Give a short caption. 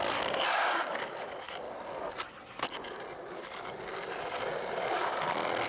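Skateboard wheels rolling loudly on asphalt as the skater pushes along, with a few sharp clacks of the board.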